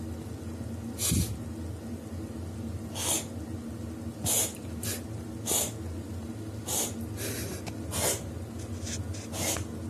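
A cat sneezing and snorting in short bursts, about ten of them at uneven gaps, the first the loudest, as it clears tap water it has choked on.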